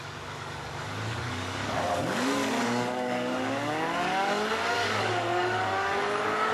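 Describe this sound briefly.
Supercar engines at full-throttle launches. A Ferrari Maranello's V12 idles.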